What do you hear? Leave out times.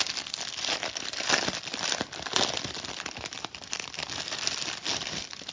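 Crinkly sound of a clear plastic bag full of small packets of diamond painting drills being handled and opened, in quick irregular crackles.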